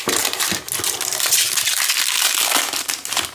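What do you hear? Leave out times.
Foil trading-card booster-pack wrappers crinkling and tearing as packs are handled and opened, in several bursts with quiet gaps between.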